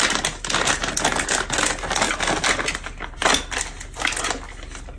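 Plastic snack pouch crinkling as it is handled: a dense run of crackles for the first three seconds or so, then a few scattered ones.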